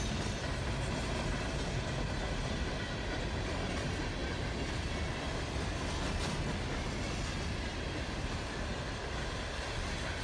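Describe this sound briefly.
Norfolk Southern freight train's cars rolling past, loud, with a steady deep rumble of wheels on the rails that goes on without a break.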